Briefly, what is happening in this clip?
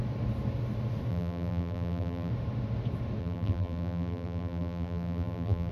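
EXO commuter train heard from inside the passenger coach while running: a steady low rumble of wheels on rails, with a faint steady hum and a few light clicks.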